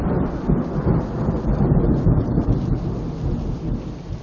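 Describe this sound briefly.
Ambient-noise recordings played in turn.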